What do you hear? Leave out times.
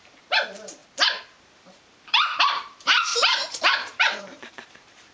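Belgian Malinois puppy barking at its own reflection in a mirror: a string of short, high-pitched yapping barks in three bunches.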